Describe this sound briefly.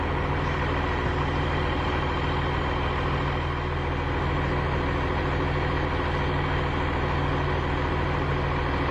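Truck-mounted pump rig's engine idling steadily.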